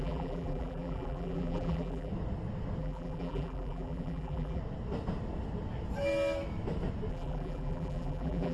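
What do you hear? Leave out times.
Inside a JR East KiHa E120 diesel railcar on the move: a steady rumble of engine and wheels, with occasional rail-joint clicks.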